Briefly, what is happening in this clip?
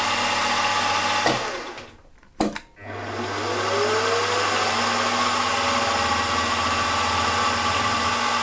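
Small milling machine's spindle motor starting up with a rising whine that settles into steady running, while a drill cuts into the join between the crank pin and crank web for a grub screw hole.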